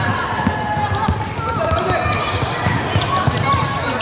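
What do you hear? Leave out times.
Basketball dribbled and bounced on a gym floor amid players' voices calling out, in a reverberant sports hall.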